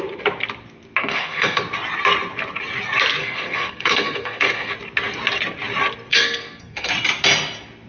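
A metal ladle scraping and clinking against the sides of an aluminium cooking pot as thick spinach is stirred. The strokes are irregular and begin about a second in.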